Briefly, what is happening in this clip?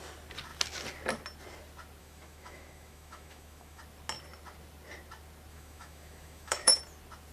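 Small metal spoon clinking and scraping against a plastic bottle cap while stirring silver-soldering flux powder.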